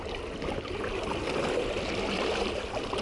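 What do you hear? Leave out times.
Water sloshing and lapping against shoreline rocks in an uneven churn.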